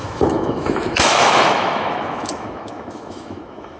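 Two gunshots about three-quarters of a second apart, the second followed by a long echo that fades away over about a second.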